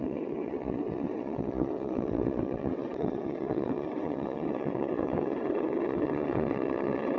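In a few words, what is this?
engine sound module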